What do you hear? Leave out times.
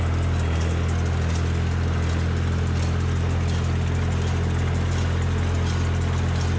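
Massey Ferguson 245 tractor engine running steadily at a constant speed.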